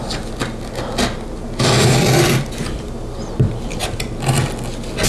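A closed folding knife pressed and dragged against corrugated cardboard, the hand straining on its Sugru-coated grip: low rubbing with one rough scrape about one and a half seconds in and a few light knocks.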